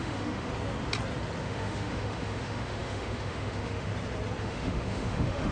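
Steady low outdoor rumble with a single sharp click about half a second in.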